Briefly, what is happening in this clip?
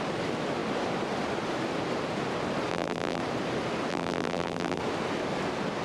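Whitewater river rapids rushing steadily, a dense, even noise of churning water with no let-up.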